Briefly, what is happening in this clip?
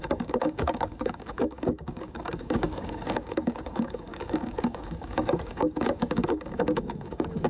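Floodwater splashing and gurgling as it pours down through a partly cleared street storm-drain grate, a dense, irregular run of splashes.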